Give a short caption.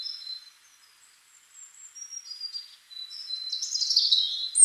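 Songbirds singing faintly.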